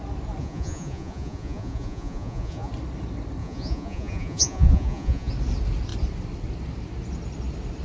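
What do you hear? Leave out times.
Purple sunbird calling: short, sharp, high chirps scattered through.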